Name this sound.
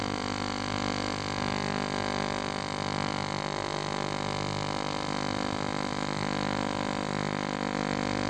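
ultrasonic cleaner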